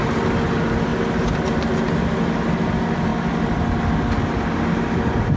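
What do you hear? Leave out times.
Kioti tractor's diesel engine running steadily as it pulls a loaded log trailer past.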